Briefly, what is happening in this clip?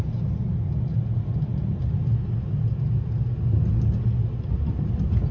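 71-932 'Nevsky' tram running along the track, heard from inside the car.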